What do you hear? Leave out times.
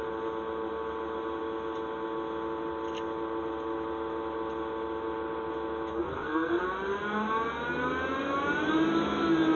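Cummins ISL diesel engine of a 2007 Gillig Low Floor bus, heard from inside the cabin.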